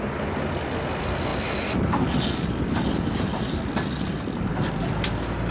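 Game-fishing boat's engine running under a steady rush of wind and water, growing louder about two seconds in, with a few sharp clicks and knocks.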